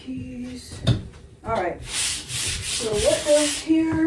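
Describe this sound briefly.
Toiletry bottles and barber items being handled on a folding table: scattered clicks and knocks as things are picked up and set down.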